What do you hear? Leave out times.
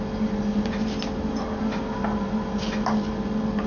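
Cloth handling as a cord is worked through a fabric bag's casing: fabric rustle and a few irregular light clicks, over a steady low hum.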